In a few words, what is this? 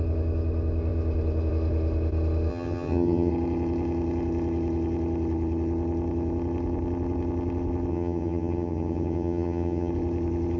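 car engine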